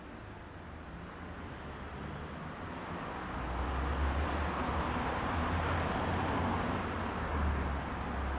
Eifelwall, Köln - multiple sonic traffic pattern
the sonic pattern of traffic at this place is quite interesting: trains of all kind on different levels, cars, bikes, pedestrians. the architecture shapes the sound in a very dynamic way. traffic noise appears and fades quickly, quiet moments in between.
(SD702, Audio Technica BP4025)